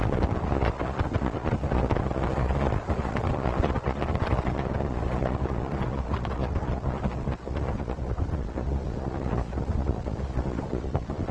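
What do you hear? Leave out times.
Steady wind buffeting the microphone on an open speedboat under way, over the boat's engine and the rush of water along the hull.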